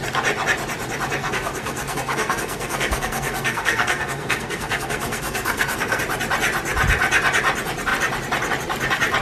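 Titanium key-shaped multi-tool scraping the coating off a paper scratch-off lottery ticket: a steady run of rapid, fine scratching strokes, with a soft knock about six and a half seconds in.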